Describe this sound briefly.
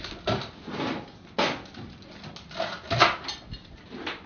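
Irregular knocks and bangs of wooden framing work: lumber being handled and struck, a dozen or so sharp impacts at uneven intervals.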